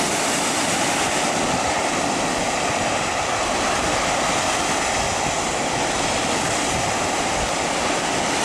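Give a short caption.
Sea surf washing onto the beach and rocks, a steady rush that swells and eases several times, with wind buffeting the microphone.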